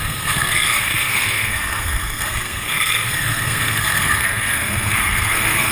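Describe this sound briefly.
Wind rushing over the microphone of a camera carried by a skier on the way down.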